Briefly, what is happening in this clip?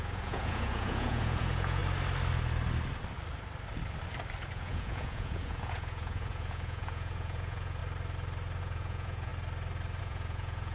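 Vehicle engine running, heard from under the car.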